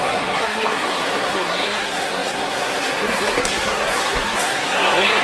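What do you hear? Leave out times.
Steady murmur of many spectators talking indistinctly around an indoor pool, with no single voice standing out.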